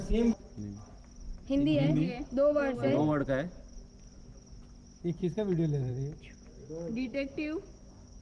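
Crickets chirping in a steady, high-pitched trill, with people's voices breaking in over it several times.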